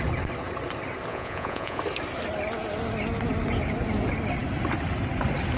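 Penguins' feet slapping on wet concrete: scattered sharp taps over a steady background hiss, the clearest near the start and around two seconds in.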